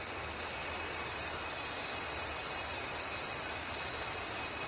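Night-time tropical jungle insect chorus: a steady, unbroken high-pitched drone over a soft even hiss.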